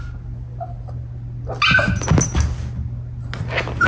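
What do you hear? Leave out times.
Yorkshire Terrier puppy yapping in a tantrum: short high-pitched barks in about six separate bursts with pauses between.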